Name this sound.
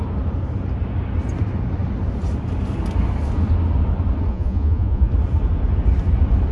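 car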